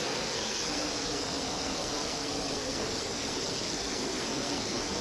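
An engine running steadily, almost buried under a loud, constant rushing hiss.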